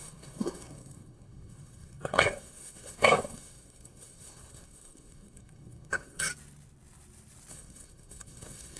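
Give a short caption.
Cookware handling while preparing food.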